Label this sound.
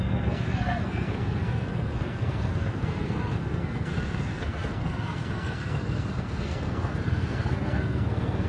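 ambient noise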